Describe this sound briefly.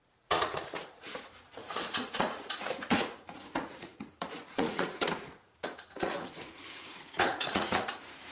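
Metal parts of an IKEA Tesammans lamp being handled and set down: repeated clinks and knocks of the painted steel shades and wire frame against each other and the cardboard box.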